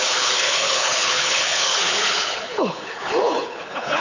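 Hand-held electric drill running with a steady motor whine, cutting out a little over two seconds in. A brief, sharply falling sound and a few short pitched sounds follow.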